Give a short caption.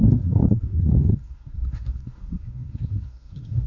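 Footsteps on grass and gravel by someone walking with a handheld camera.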